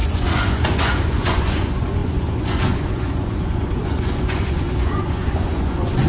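Steady low machinery rumble, with a few faint clinks and taps over it.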